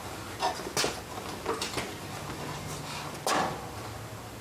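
A few light metal knocks and clinks as the 1969 Rupp Roadster mini bike's rear swing arm assembly is manoeuvred against its steel frame, the loudest knock about three and a half seconds in, with a short ring after it.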